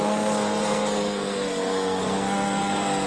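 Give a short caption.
Backpack brush cutter's small petrol engine running steadily.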